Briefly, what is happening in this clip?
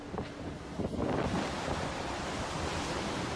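Strong storm wind buffeting the microphone in gusts.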